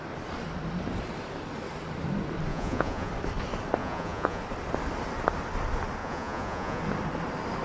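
Street background of road traffic, with wind on the microphone. A few short ticks come through in the middle.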